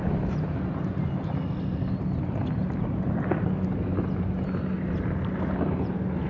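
Steady low drone of a distant boat motor carried over the water, with water lapping against the kayak.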